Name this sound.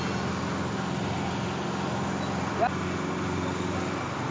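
fuel pump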